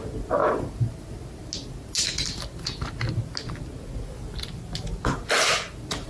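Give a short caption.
Fingers handling small plastic charms over a tray of slime: scattered sharp clicks, taps and rustles of plastic and fingernails.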